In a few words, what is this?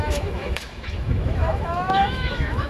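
softball bat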